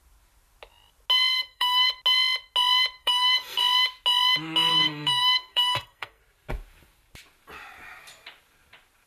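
Bedside clock radio alarm beeping, about two high beeps a second for some five seconds, with a man's low groan in the middle. The beeps cut off suddenly, followed by a thump and then bedclothes rustling.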